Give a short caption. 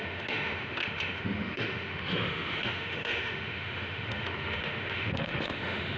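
Irregular sharp clicks and knocks of a truck's plastic air cleaner housing and cover being handled and fitted back together, its clips snapping into place.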